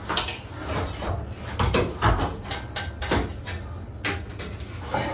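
Irregular knocks, clunks and rustling of tools and a solar fan being handled and pushed up through a wooden attic hatch.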